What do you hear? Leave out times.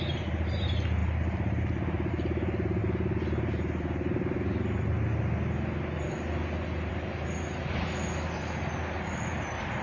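A steady low engine hum runs throughout.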